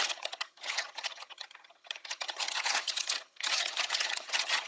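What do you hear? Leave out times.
Clear plastic poly bag crinkling as it is handled, in five long bursts of rustling with short quiet gaps between them.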